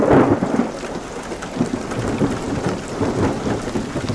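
Steady rainfall with a roll of thunder that is loudest at the start and dies away within about a second, leaving the rain with a few softer rumbles.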